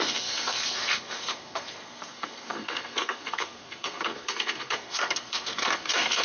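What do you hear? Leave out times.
Hand tools and bolts on metal while the cooling-fan assembly is bolted in: scattered metallic clicks and clinks.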